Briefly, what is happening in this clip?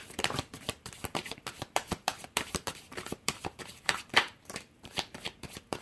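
Tarot cards being handled and dealt onto a wooden table: a long, irregular run of light card flicks and taps.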